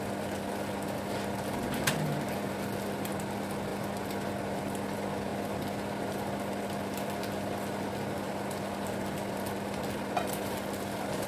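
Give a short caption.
Flat rice noodles frying in a nonstick wok over a steady hum.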